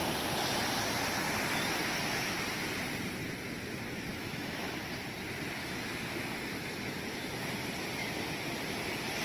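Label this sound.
ocean waves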